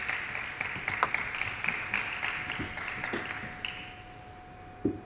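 Scattered applause that fades away after a point is won in a table tennis match. A few single sharp taps sound, the loudest near the end, and a faint steady tone comes in about halfway.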